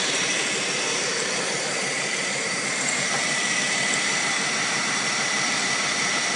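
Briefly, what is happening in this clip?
A 2001 Dodge Intrepid's 2.7-litre V6 idling steadily under the open hood, with a constant high whine over the engine noise.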